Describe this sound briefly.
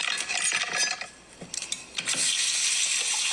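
Toothbrushing video audio played through a phone's speaker. First comes a short stretch of scrubbing noise.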